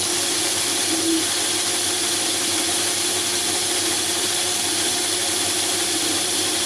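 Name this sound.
lathe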